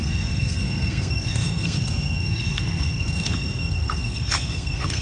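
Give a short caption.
Steady insect drone holding one high tone, over a low rumbling background noise.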